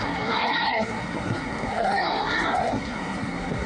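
A young child's voice: two short high-pitched whining calls, each rising then falling in pitch, the first about half a second in and a longer one about two seconds in.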